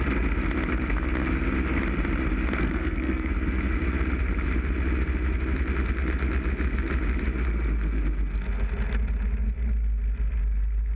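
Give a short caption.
Snowmobile engine running under throttle while riding over bare lake ice.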